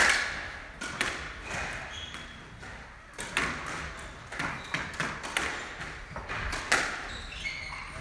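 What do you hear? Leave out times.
Squash rally: the hard rubber ball struck by rackets and smacking off the court walls in a run of sharp, irregular knocks and thuds.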